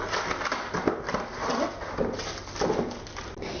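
A cardboard frozen-pizza box being pulled open and its contents handled: a dense run of rustling and tearing.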